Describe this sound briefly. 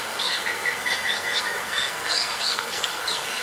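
Small songbirds chirping in short, quick notes.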